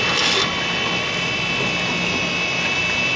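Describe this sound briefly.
Balls clattering and knocking as they drop into a self-rolling ball return system.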